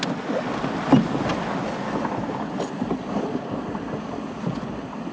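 Water sloshing and splashing around a canoe as it is paddled, with a sharp knock about a second in.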